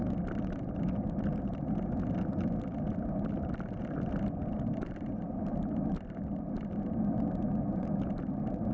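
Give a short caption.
Steady wind and road rush on a bicycle-mounted camera riding along a road, with motor traffic in it. Frequent small clicks and rattles run through it.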